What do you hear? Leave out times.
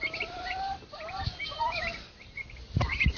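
Small birds chirping repeatedly.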